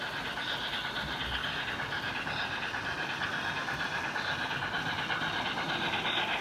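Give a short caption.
H0-scale model steam locomotive (Märklin SBB C5/6) with freight wagons running on the layout's track, its wheels and motor whirring and clattering on the rails.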